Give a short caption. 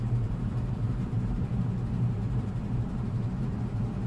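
Combine harvester running steadily while cutting a grain crop: a constant low engine and machinery drone with a few faint steady hums above it.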